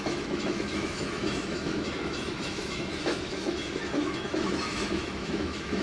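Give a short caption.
Covered hopper cars of a long grain train rolling past a crossing: a steady rumble of wheels on rail with scattered clicks over the rail joints.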